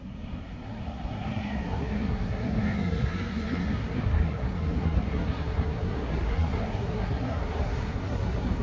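Steady rumble of distant interstate traffic, fading in at the start and then holding even.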